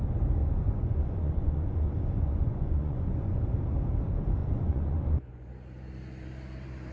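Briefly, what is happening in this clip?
Car driving on a highway: steady road and engine noise as heard from inside the car.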